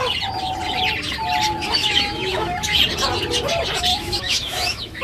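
Hens clucking with a run of drawn-out, wavering calls, over many small cage birds chirping high and fast.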